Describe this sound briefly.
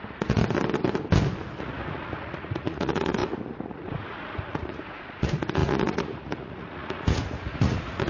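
Fireworks display.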